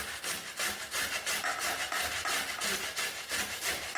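Peeled beetroot being grated on the fine side of a stainless-steel box grater: rhythmic rasping strokes, about three a second, that stop suddenly near the end.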